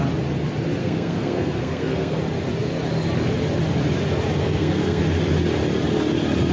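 Street traffic: vehicle engines running with a steady low hum.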